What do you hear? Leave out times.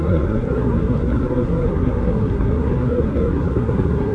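Mercedes-Benz Conecto G articulated city bus heard from inside the cabin, its engine running steadily at a standstill.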